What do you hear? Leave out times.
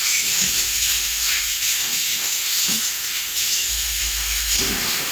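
Bathroom sink tap running steadily.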